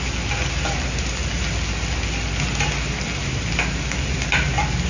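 Chopped onion and green chilli sizzling in hot oil in a pan while a spatula stirs them, with light scraping clicks of the spatula on the pan. One sharper click comes about four and a half seconds in.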